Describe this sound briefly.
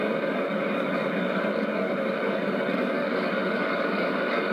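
Steady shortwave static and hiss from a JRC NRD-525G communications receiver tuned to 5940 kHz in AM, with faint steady tones in the noise and no programme coming through.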